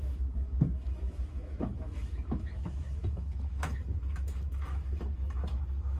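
Amtrak Superliner passenger car in motion, heard from inside: a steady low rumble, with irregular knocks, clicks and rattles from the carriage interior. The sharpest knocks come about a second in and shortly before the four-second mark.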